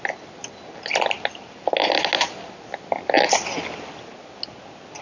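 Baitcasting rod and reel being handled during a retrieve: three short bursts of clicking and rattling from the reel and gear.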